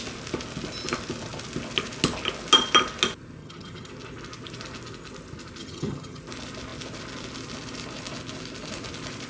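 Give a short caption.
Kitchen prep for a seasoning sauce: scattered clinks and taps of a wooden spoon and ingredients going into a small glass bowl, over a steady hiss.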